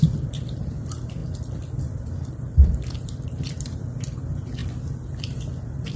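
Food being handled at a table: faint small clicks and crackles, with a dull knock just after the start and a louder thump a little before the midpoint, over a steady low hum.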